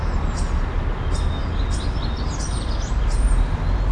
all the mornings of the ... - apr 15 2013 mon